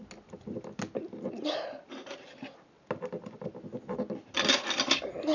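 Plastic Lego pieces being handled and pressed together: scattered small clicks and rubbing, with a louder rustling scrape in the second half.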